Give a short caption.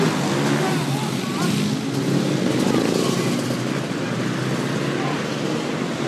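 Supermoto motorcycle engines running close by, with people's voices over them.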